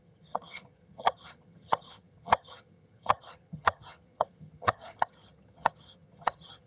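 Kitchen knife slicing a long red pepper into rings on a wooden cutting board: a steady series of crisp cuts, each ending in a knock of the blade on the board, about three every two seconds.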